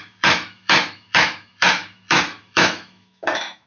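Hammer driving a chisel into a wooden beam to chop a mortise: seven sharp, evenly spaced blows, about two a second. A softer, shorter sound follows near the end as the blows stop.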